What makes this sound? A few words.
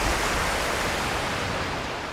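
ocean waves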